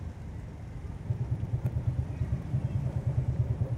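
A small motorcycle's engine running as the bike rides toward the listener, a low, evenly pulsing engine note that grows louder from about a second in.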